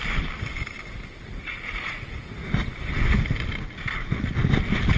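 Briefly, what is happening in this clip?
Skis scraping and carving over hard, chopped snow in a fast descent, the noise surging with each turn, under wind rushing over the camera's microphone.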